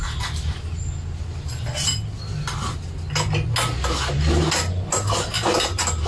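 Irregular small metallic clicks and clinks of bolts, shims and hand tools as the magneto is bolted onto a Lister D stationary engine. They come more often from about three seconds in, over a low steady hum.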